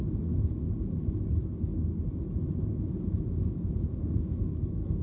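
Boeing 737-700 cabin noise in the initial climb just after takeoff: the CFM56-7B turbofans at climb power and the rushing air give a steady, deep noise through the fuselage.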